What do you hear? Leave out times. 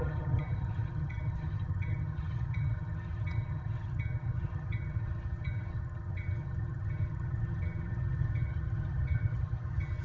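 CSX GE ES40DC diesel locomotive at the head of a freight train sounding its air horn.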